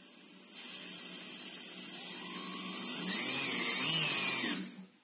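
Compressed air hissing as it drives a small 3D-printed air turbine spinning at high speed. The hiss grows louder about half a second in, a rising whine joins it near the end, and then the air cuts off suddenly.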